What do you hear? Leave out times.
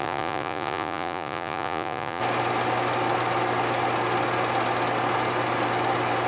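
Film projector running: a steady mechanical whir and rapid clatter over a constant hum.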